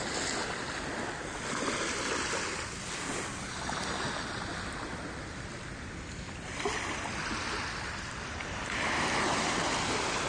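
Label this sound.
waves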